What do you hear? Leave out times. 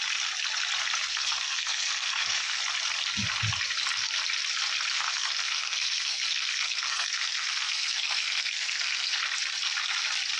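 Hot oil sizzling steadily as chicken pieces coated in shredded potato deep-fry.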